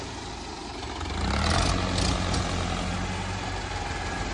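Diesel engines of two Mahindra tractors running under load while freeing a mired tractor and its loaded trolley, getting louder about a second in and then holding steady.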